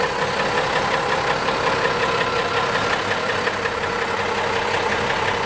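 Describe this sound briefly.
1989 Unimog FLU419 SEE's diesel engine idling steadily.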